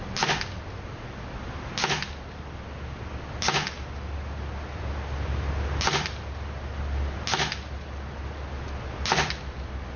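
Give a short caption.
Evanix Speed pre-charged pneumatic (PCP) air rifle firing single shots in semi-auto mode.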